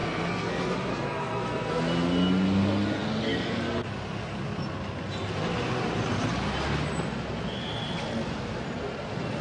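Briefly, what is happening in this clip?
City street traffic: old cars driving past with their engines running, with the voices of a crowd mixed in.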